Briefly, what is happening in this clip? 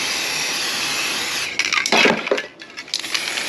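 Aerosol spray paint can hissing steadily in long continuous sprays.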